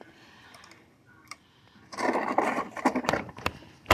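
Near quiet at first, then rustling and several sharp clicks from about two seconds in: handling noise from a phone being gripped and moved.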